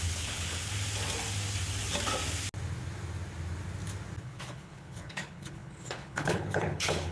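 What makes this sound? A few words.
cleaver chopping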